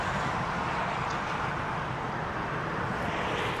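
Steady urban background rumble of distant traffic, with no distinct events, growing a little brighter near the end.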